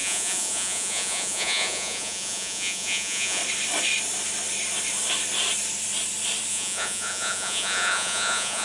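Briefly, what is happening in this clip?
Airbrush spraying a very thin, wet coat of thinned paint.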